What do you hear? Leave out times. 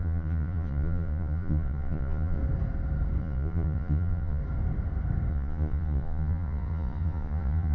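E231 series commuter train running at speed, heard from the upper deck of its double-decker Green car.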